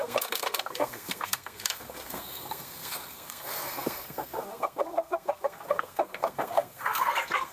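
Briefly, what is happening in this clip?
A flock of Bangkok game chickens, roosters and hens, clucking on and off, with many short sharp clicks among the calls.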